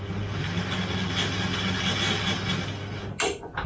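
Hornby model locomotive's small electric motor running on the track with a steady low hum and whirr, cutting out a little over three seconds in, followed by a few sharp clicks. The locomotive is stalling and will not keep going even with a push.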